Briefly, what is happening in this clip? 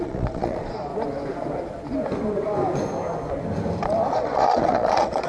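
Indistinct voices of people talking, with scattered knocks and rubbing as the handheld camera is moved and handled.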